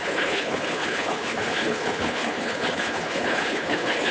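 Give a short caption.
O-gauge model trains running on a double spiral of three-rail track: a steady rolling rumble and clatter of wheels over the rails, with motor hum and a hiss.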